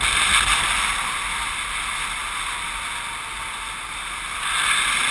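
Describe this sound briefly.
Wind rushing over the microphone of a camera worn in paragliding flight.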